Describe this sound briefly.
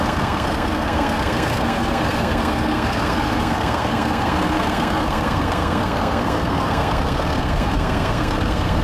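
Vintage tractor engine running steadily while pulling a trailed plough through the soil.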